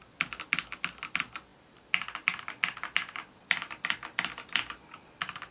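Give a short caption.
Fast typing on a Rosewill RK-9000V2 mechanical keyboard with linear Cherry MX Black switches.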